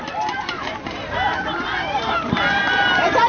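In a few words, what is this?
crowd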